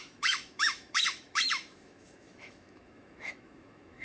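Squeaker inside a plush hamburger dog toy squeaking five times in quick succession, about three a second, each squeak rising and falling in pitch; a few faint squeaks follow.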